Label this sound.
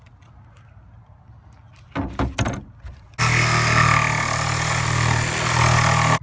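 jigsaw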